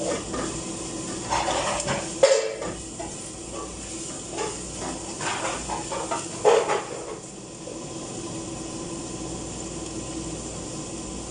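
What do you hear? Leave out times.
Carrot and vegetable strips with chicken frying in oil in a stainless steel pot, with a steady sizzle.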